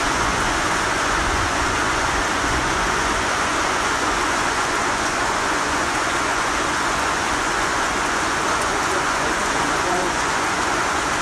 Soundscapes > Nature
Nói Chuyện Và Mưa - Rain And Talk
Rain, talk, and motorcycle sound. Record use iPhone 7 Plus smart phone. 2025.09.13 15:53
nature, rain, weather, talk